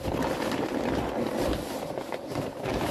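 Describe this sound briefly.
Wallpaper used as wrapping paper being handled and wound around a bundle: continuous rustling and crinkling, with sharper crackles now and then.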